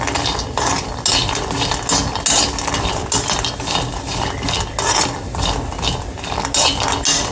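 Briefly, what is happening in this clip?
Spatula stirring skin-on peanuts roasting in a nonstick pan.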